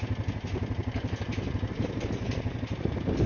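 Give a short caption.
A vehicle engine idling, with a steady, fast, low pulse.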